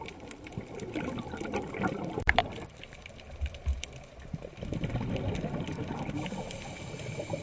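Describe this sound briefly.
Scuba diver breathing through a regulator underwater: a short hiss on each inhalation.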